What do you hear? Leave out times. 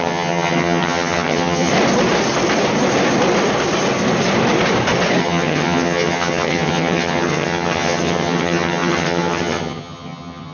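Electric commuter trains passing at close range: steel wheels clattering over rail joints with wheel squeal, loud and dense.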